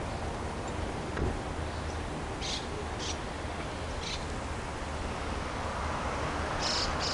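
Outdoor ambience with a steady low hum, and birds giving short high chirps several times. There is a single sharp click about a second in, and a broad swell of noise near the end, like a car passing slowly.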